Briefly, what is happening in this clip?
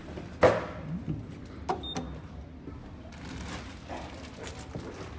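Aurora passenger lift's doors and controls.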